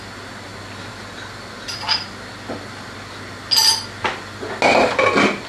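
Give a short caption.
Enamel pot lids and a metal spoon clanking and clinking against enamel pots, in scattered knocks with a few short rings.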